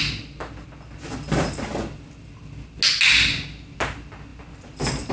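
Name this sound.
clicker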